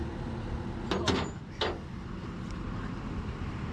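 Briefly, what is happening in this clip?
A vehicle engine idling steadily.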